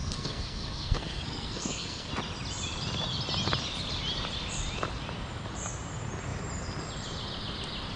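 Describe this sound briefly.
Songbirds singing, with many short high chirps and trills overlapping throughout. Occasional low thumps sound underneath.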